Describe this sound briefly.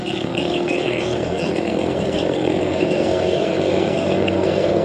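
Racing katinting longtail-boat engines running at high revs on the river.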